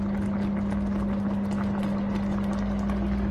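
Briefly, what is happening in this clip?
Thick jjajang tteokbokki sauce bubbling and popping in a shallow pan as it simmers, with many small crackling pops over a steady low hum.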